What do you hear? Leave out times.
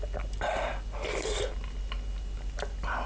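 Close-up eating sounds: chewing, with several short slurps of fish soup from a wooden spoon.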